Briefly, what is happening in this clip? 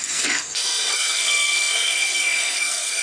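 A utility knife scraping and scoring through a paper template on a wooden bench.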